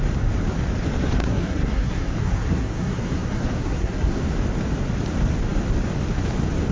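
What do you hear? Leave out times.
Motorcycle engine and wind rushing over the bike-mounted microphone, a steady dense rumble as the motorcycle is ridden at speed on the road. The bike is working hard: the rider says it is struggling to keep up.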